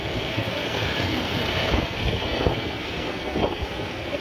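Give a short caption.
Fire truck's diesel engine idling under the steady hiss of a fire hose spraying water onto the ladder truck.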